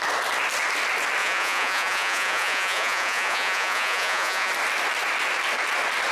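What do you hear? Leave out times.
Audience applauding.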